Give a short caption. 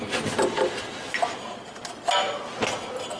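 Inline spark tester and rubber plug-wire boot being pushed onto a spark plug by hand: scattered clicks and light rubbing.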